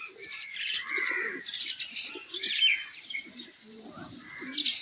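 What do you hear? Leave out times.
Birds calling: small birds chirping while rock pigeons coo, with now and then a flutter of wings, over a steady high-pitched drone.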